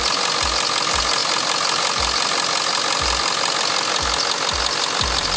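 A Ford 7.3-litre turbo-diesel V8 idling steadily, running on its newly replaced high-pressure oil pump lines.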